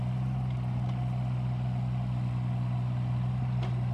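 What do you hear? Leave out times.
Case CX36 mini excavator's diesel engine running steadily as the arm and bucket work a gravel pile.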